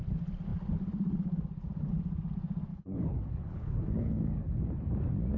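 Outboard motor running at low revs, a steady low hum with wind blowing on the microphone. The sound drops out for an instant about two and a half seconds in, and the motor's pitch rises and wavers near the end.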